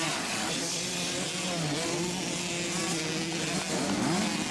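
Several small two-stroke youth motocross bikes revving hard, their engine notes rising and falling and overlapping as the riders accelerate and shift.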